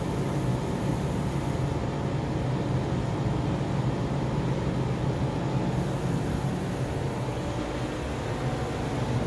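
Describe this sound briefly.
Steady mechanical drone in a powder-coating booth, with the airy hiss of a handheld powder-coating gun spraying.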